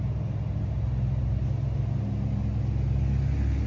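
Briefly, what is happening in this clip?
2006 Toyota Tacoma TRD Offroad's 4.0-litre V6 idling.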